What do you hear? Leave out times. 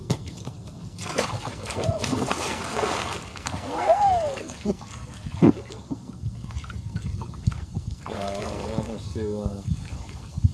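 Water sloshing and splashing in an inflatable hot tub as a person climbs in and settles into the water, with scattered knocks and taps along the way.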